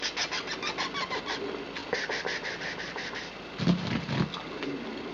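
Kitten playing on a carpet: quick runs of soft clicking, about eight a second, in two spells, followed by a couple of heavier thumps about four seconds in.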